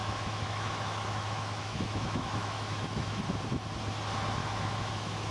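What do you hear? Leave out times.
Diesel farm machinery engine running steadily: a low drone with a faint, even whine on top.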